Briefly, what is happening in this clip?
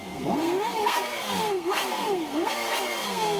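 High-revving car engine revving hard.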